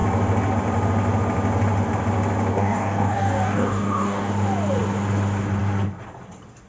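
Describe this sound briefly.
Arctic front-loading washing machine on the final spin of its 60° cottons programme: the motor and drum run at spin speed with a steady hum and whine.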